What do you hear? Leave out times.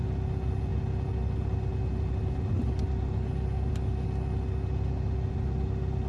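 A 2014 Motor Coach Industries D4500CT coach with a Cummins ISX diesel six, running steadily: a constant engine drone with a steady whine that holds one pitch throughout.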